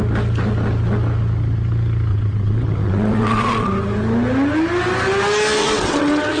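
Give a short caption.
Porsche 991 GT3 flat-six engine through a Fi Exhaust catless downpipe and valved cat-back system, accelerating hard up through the gears with rising pitch and quick drops at each upshift.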